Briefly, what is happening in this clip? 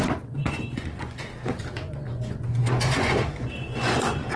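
Cardboard doll box being handled and opened: a few sharp knocks and taps.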